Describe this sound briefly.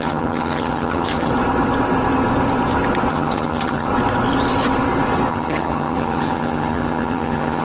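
Electric nail drill unit with dust-extraction suction running with a steady hum and whine, with a few light clicks over it.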